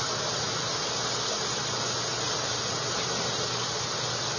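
Browned ground beef sizzling in a large stockpot on a hot electric burner: a steady, even hiss.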